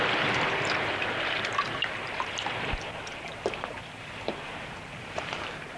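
Water lapping quietly around moored rowboats, with scattered small drips and splashes.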